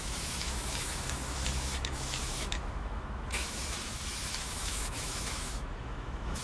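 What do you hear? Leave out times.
Aerosol spray paint cans hissing in long bursts with short breaks between them, as paint is sprayed onto a wall, over a steady low hum.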